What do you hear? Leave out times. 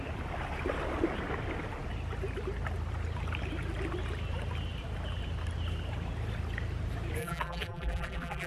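A small stream flowing steadily, with a low rumble underneath.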